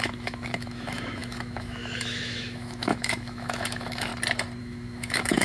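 Plastic disposable lighters clicking and clacking against each other as a hand sorts through a plastic bin of them, with a louder knock about two and a half seconds in and another near the end, over a faint steady hum.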